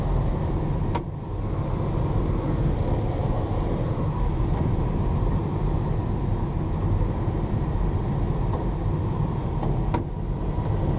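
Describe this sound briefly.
Steady rush of air streaming over a Schleicher K 8 glider's canopy and fuselage in flight, heard from inside the cockpit, with a faint thin steady tone running through it. The noise dips briefly a few times.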